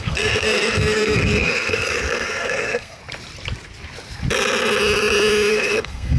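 Homemade two-battery electrofishing shocker (setrum platina) buzzing while switched on to send current into the water: a steady hum with a bright hiss on top. It runs for about two and a half seconds, stops, and comes on again for about a second and a half.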